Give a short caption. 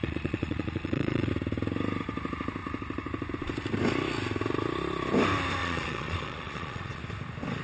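Dirt bike engines running at idle.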